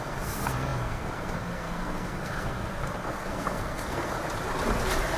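Jeep Wrangler driving slowly over a rough, rocky dirt trail, heard from inside the cabin: a steady low rumble of engine and tyres, with a sharp knock from the body jolting over bumps under half a second in and again near the end.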